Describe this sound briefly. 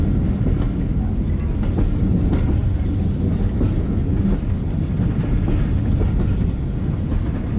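Heritage steam train's carriage running along the track, heard from a carriage window: a steady low rumble of the wheels on the rails with scattered clacks over rail joints.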